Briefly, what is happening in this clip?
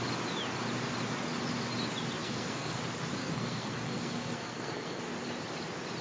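Low, steady hum of distant combine harvesters at work in a wheat field, under an even, repeating chirping of insects.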